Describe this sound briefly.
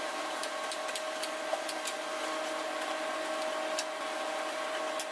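Knife chopping vegetables on a plastic cutting board.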